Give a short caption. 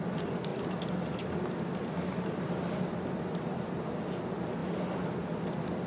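Pen writing on notebook paper: faint irregular scratches and small taps from the strokes, over a steady low hum.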